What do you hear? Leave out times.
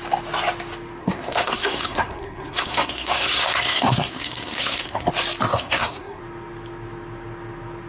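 Cardboard box and its plastic-bagged contents being handled: irregular rustling of cardboard flaps and crinkling of a plastic bag.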